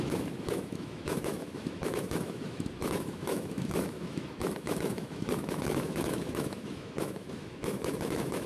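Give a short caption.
Aerial fireworks going off in a continuous barrage.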